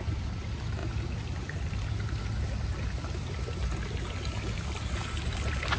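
Water of a backyard koi pond's waterfall and fountain, steadily trickling and splashing into the pond.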